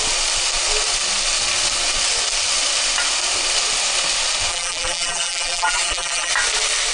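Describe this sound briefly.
Onion and mixed vegetables sautéing in oil in a pot, a steady sizzle with a few faint ticks of popping.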